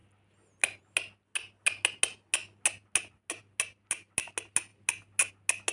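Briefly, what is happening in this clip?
Rainbow lorikeet chattering.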